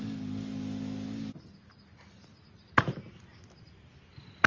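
An engine runs steadily, then cuts off abruptly about one and a half seconds in. Then come two sharp sledgehammer blows, about a second and a half apart.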